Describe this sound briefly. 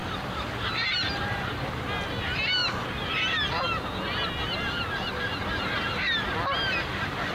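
A flock of Canada geese honking: many overlapping calls go on throughout, with some louder, nearer honks standing out here and there.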